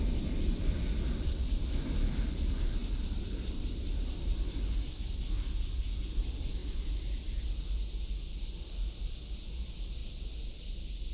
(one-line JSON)
{"title": "陳康國小, Dayuan Dist., Taoyuan City - Next to primary school", "date": "2017-07-23 18:26:00", "description": "Next to primary school, birds sound, take off, Cicada", "latitude": "25.06", "longitude": "121.23", "altitude": "35", "timezone": "Asia/Taipei"}